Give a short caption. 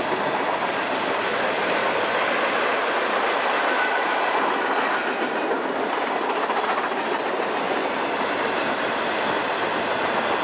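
Freight cars of a mixed freight train (tank cars, gondolas and boxcars) rolling past, a steady loud rumble and clatter of steel wheels on the rails.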